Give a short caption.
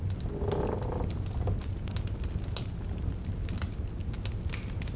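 Wood fire crackling in a fireplace: scattered sharp pops and snaps over a steady low rumble.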